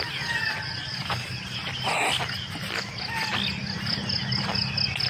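Insects trilling in a steady high-pitched buzz that breaks into even pulses, about five a second, in the second half. A brief louder noise comes about one and a half seconds in.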